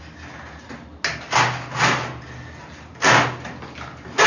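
Sheet-metal shelf being handled and fitted together: several separate scrapes and knocks of thin metal, the last near the end with a short metallic ring.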